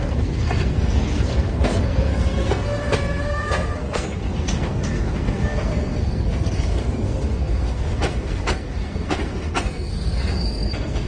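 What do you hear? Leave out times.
Wood-chip hopper cars of a freight train rolling past, a steady low rumble with wheels clicking and clanking irregularly.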